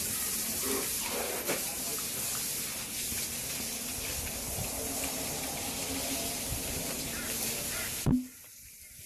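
Steady hiss of spraying water. About eight seconds in, a sharp loud click cuts it off, and the level dips briefly before the hiss returns.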